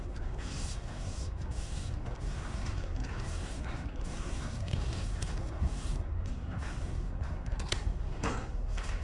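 Tissue scrubbing across the keys of a desk calculator in repeated strokes, a dry rustling rub. A few sharp clicks come near the end.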